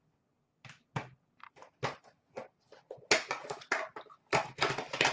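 Trading cards and plastic card holders being handled and set down: irregular clicks and rustling that start about half a second in and grow thicker in the second half.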